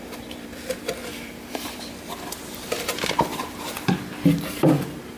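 Soft rustling and light clicks in a hamster tank's bedding, growing into a few sharper knocks over the last couple of seconds.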